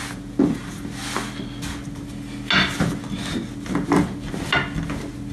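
Thin wooden rolling pin rolling out croissant dough on a floured wooden table: soft rubbing, with a few wooden knocks, the sharpest about two and a half seconds in. A faint steady hum underneath.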